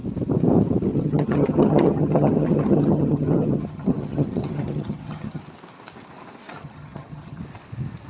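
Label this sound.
wind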